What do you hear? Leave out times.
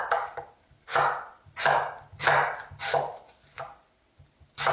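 Kitchen knife slicing a raw apple into thin slices on a wooden cutting board.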